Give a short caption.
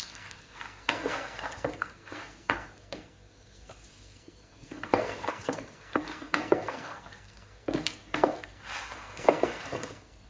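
A metal spoon stirring cheese-sauce-coated penne in a ceramic bowl. The spoon clinks and scrapes against the bowl in irregular bursts.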